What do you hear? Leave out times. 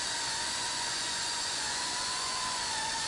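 FPV quadcopter's brushless motors and propellers whining steadily in flight, heard close from the drone's onboard camera. The pitch holds near one note, with small rises and dips as the throttle changes.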